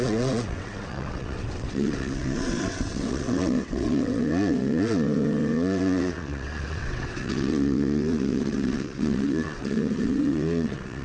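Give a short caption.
Yamaha YZ250 two-stroke single-cylinder dirt bike engine under way, revving up and dropping back again and again as the throttle is worked.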